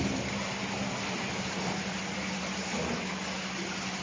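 Kadda Aisha hydromassage bathtub's pump running with the massage jets churning the water: a steady motor hum under a broad, even rush of water. It is running normally on its first test.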